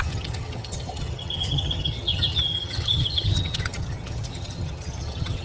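A wild bird singing a short, wavering high phrase for about two seconds, over faint clicks from wood being handled at a small wood-burning stove. A dull knock comes about three and a half seconds in.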